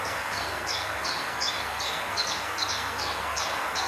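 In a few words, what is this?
songbird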